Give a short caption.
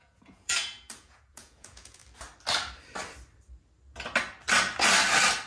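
Hand work on a snowblower engine as a shroud is unhooked.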